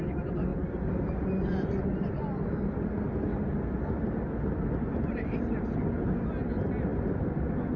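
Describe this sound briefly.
Vintage R1 subway car running through a tunnel.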